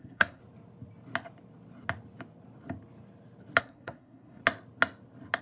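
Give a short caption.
Kitchen knife chopping a raw potato on a wooden cutting board.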